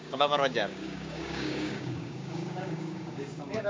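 A motor vehicle's engine running steadily, with a brief rush of noise in the middle, after a short shout about half a second in.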